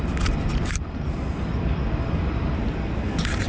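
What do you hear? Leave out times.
Fishing reel's drag buzzing out in about five short high-pitched bursts as a hooked barramundi runs and takes line, over a steady low rumble.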